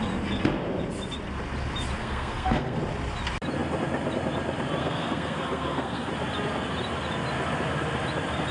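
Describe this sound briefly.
Heavy diesel earthmoving machinery at work: engines running under load, their pitch rising and falling.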